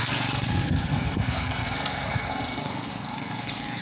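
A passing vehicle's engine, loudest with a rush of noise right at the start, then fading away over the next two seconds.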